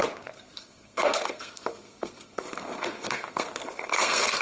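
Stiff clear plastic blister pack being cut and pried open with a folding knife: sharp crackles and clicks of the plastic, then a longer crinkling rustle near the end.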